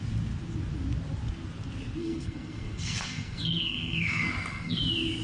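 A bird calls twice in the second half: short whistled notes that fall in pitch, over a low, steady background rumble.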